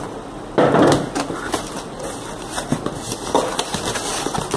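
A taped cardboard shipping box is cut and pulled open by hand. A loud tearing rasp comes about a second in as the taped flaps are torn apart, followed by scattered cardboard rustling and clicks as the flaps are handled.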